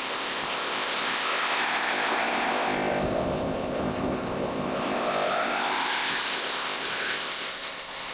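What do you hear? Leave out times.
Home-built turbojet engine running at full throttle on a test stand: a loud, steady jet rush with a high turbine whine.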